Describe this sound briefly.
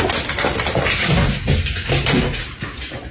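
A corgi's paws scuffing and clicking on a hard floor as it trots away.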